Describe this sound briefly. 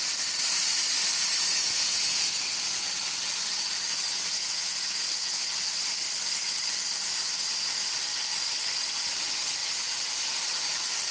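CNC plasma cutting torch cutting sheet steel: a loud, steady high-pitched hiss of the plasma arc and air jet.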